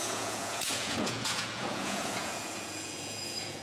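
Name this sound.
machinery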